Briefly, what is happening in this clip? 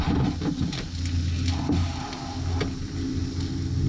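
Dull knocks and rustling from a person moving and working inside a cramped fiberglass boat hull, over a low steady hum. Three knocks stand out.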